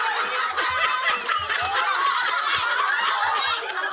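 A group of people laughing together, many voices overlapping at once.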